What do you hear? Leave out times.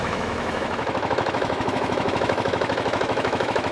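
Vintage vehicle engine running with a rapid, even train of popping exhaust beats.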